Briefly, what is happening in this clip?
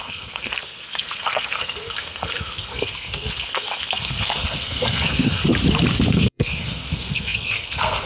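Open-air ambience at the water's edge: wind gusting on the microphone over light water sounds and a steady high background chirring.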